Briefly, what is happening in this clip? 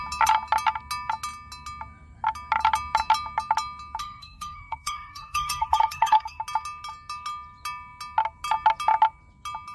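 Metal bells clanking in irregular runs of strikes, each run ringing on at two close pitches.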